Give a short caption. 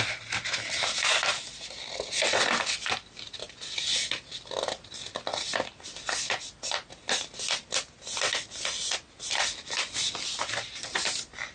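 A sheet of A4 paper being folded into a paper airplane: crisp crinkles, rustles and scraping as creases are pressed flat and fingers run along the folds.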